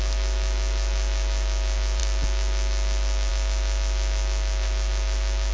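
Steady electrical mains hum, with one faint click about two seconds in.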